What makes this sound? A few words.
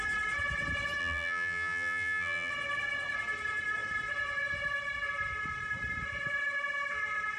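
siren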